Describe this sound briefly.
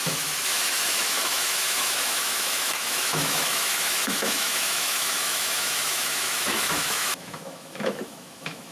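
Kimchi fried rice sizzling hard in a frying pan, with the spatula scraping and tapping the pan a few times as it is stirred.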